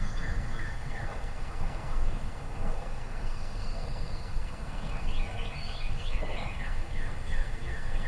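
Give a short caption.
Eastern wild turkey toms gobbling again and again, each gobble a quick rattling series.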